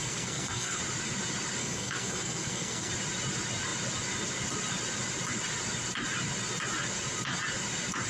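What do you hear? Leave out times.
Kitchen knife chopping cucumber on a plastic cutting board.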